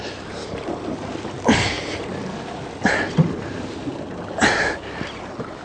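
Spinning reel being cranked in short bursts about every one and a half seconds while a hooked kingfish is pumped in on a heavily bent rod, over wind and sea noise.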